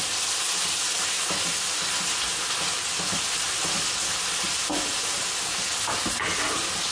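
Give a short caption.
Food frying and sizzling in a pan while it is stirred with a wooden spoon, with a few sharp knocks of the spoon against the pan.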